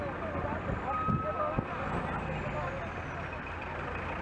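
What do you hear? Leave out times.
Roadside traffic sound of motor vehicle engines mixed with people talking, broken by two abrupt cuts.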